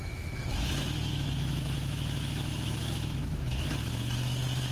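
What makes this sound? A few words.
truck engine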